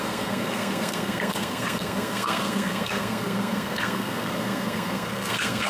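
Bathwater sloshing and dripping as a dog is washed by hand in a bathtub: a few soft splashes about two and a half seconds in, then a louder cluster of splashes a little after six seconds, over a faint low hum.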